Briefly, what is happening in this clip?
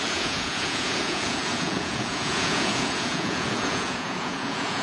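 Diesel railcar train, an old ALn 668-type unit, pulling in and running close past along the platform, its engine and wheels making a steady dense rumble.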